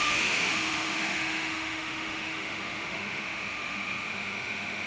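S8 S368 automatic edge banding machine running idle with its motors on: a steady hum with a whirring hiss, slightly quieter after about two seconds.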